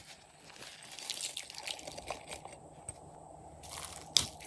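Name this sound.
slime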